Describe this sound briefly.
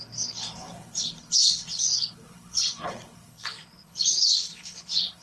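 Infant macaque crying with rapid, high-pitched squeaks repeated over and over while it is bathed.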